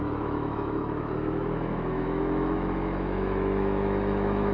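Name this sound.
moped engine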